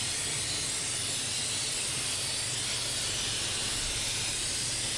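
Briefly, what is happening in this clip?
Air-powered undercoating spray gun and wand hissing steadily as it sprays Fluid Film oil.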